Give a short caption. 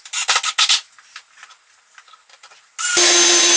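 Cordless drill/driver driving a long screw into the wooden roof piece of a beehive.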